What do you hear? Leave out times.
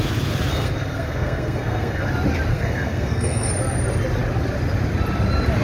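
Street traffic with a steady rumble of motorcycle and car engines, mixed with people talking all around.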